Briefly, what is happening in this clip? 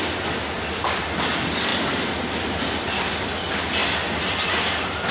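Mehran Express passenger train rolling past along a station platform: a steady rumble of wheels on rail with frequent irregular clicks over rail joints and a thin, steady high-pitched wheel squeal.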